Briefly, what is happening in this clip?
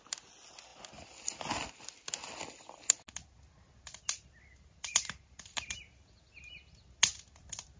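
Wood campfire of split logs and dry grass kindling in a barrel fire pit, crackling with irregular sharp pops.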